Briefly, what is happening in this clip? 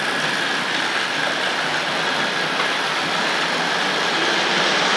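Two Hornby OO-gauge model Class 5 steam locomotives double-heading a train of coaches on sectional track: a steady whirr of their electric motors and the clatter of wheels on the rails. It starts abruptly as the train moves off and grows a little louder.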